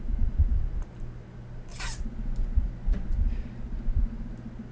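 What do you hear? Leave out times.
Thin plastic protective film being peeled off a motherboard's aluminium heatsinks.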